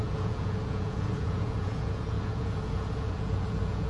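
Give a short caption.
Steady cabin noise inside a 2017 Gillig Low Floor BRT 40-ft transit bus: engine and running noise with a steady hum, unchanging throughout.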